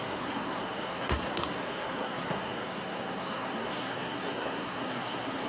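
One hatchet chop into a firewood log about a second in, a sharp knock followed by a couple of faint clicks, over the steady rush of a fast, rocky river.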